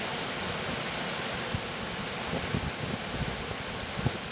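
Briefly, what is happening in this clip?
Fast rocky stream rushing through whitewater rapids over stones: a steady, dense rush of water.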